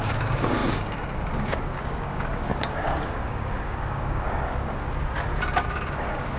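A bicycle being wheeled by hand along a pavement, giving a few scattered clicks and knocks over a steady low rumble.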